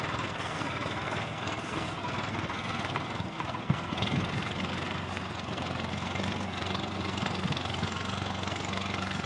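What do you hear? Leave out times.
Swaraj 855 tractor's three-cylinder diesel engine running steadily under load while pulling a plough through a field.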